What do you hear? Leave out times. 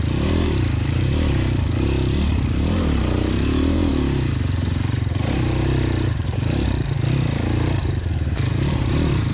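A 250 cc enduro motorcycle engine heard from on board the bike while it is ridden. The revs rise and fall continually as the throttle is worked on and off through the trail's bumps and turns.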